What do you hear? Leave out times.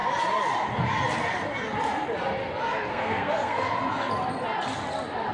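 A basketball bouncing on a hardwood gym floor during play, with scattered knocks over the voices and calls of players and spectators in a large gymnasium.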